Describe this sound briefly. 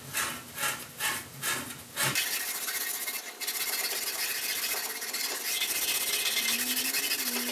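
A maroon abrasive pad scrubbed back and forth along the steel blade of a vernier caliper on a wet metal surface, faint.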